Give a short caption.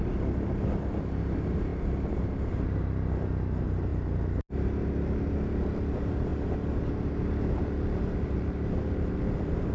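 Ducati Hypermotard 950's L-twin engine running at a steady cruising speed.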